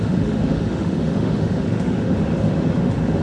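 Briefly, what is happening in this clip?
The twin radial piston engines of a Douglas DC-3 Dakota running steadily, heard from inside the cabin.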